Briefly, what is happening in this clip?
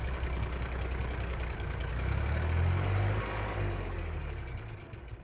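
Lanz Bulldog's single-cylinder two-stroke hot bulb engine idling with an even, rapid beat of pulses.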